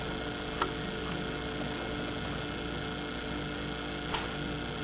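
Steady low electrical mains hum under a faint hiss, with two faint clicks, one about a second in and one near the end.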